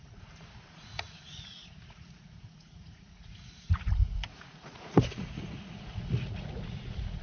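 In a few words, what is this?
kayak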